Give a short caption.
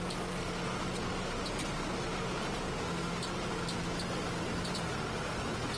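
Engine of a heavy vehicle heard from inside its cab, running at low speed over a rough, rocky track.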